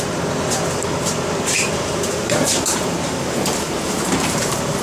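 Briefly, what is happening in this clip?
Interior noise of a Wright-bodied Volvo double-decker bus under way, heard from the upper deck: a steady engine and road drone with sharp rattles and clicks from the fittings.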